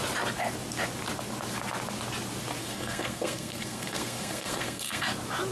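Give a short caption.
Samoyed puppies at play.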